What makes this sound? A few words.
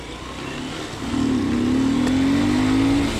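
motorcycle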